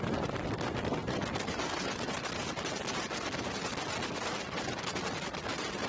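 Steady, loud wind rush buffeting the microphone of a camera held out of a moving bus's window, with the bus's running noise underneath.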